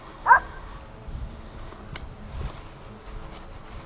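Knife tip prying and scoring into a wooden try stick, with a few faint clicks of the blade in the wood. A short, loud, sweeping squeak comes about half a second in.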